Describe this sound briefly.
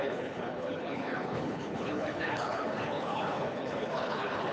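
Crowd of spectators talking and calling out, several voices overlapping, in a large echoing gym hall.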